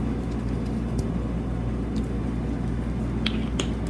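A few faint, short clicks and taps as a glue stick is handled and capped, over a steady low hum.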